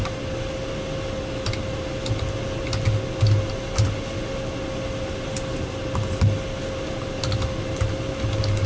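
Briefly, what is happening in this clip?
Typing on a computer keyboard: irregular keystroke clicks in short runs, over a steady faint hum.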